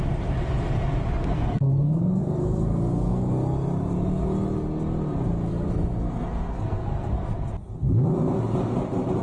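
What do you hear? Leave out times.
Car engines heard from inside a moving car, the engine note rising and falling several times as they accelerate and change gear.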